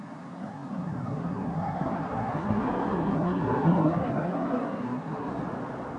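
A car passing by: its noise swells, peaks about three and a half seconds in and then fades away.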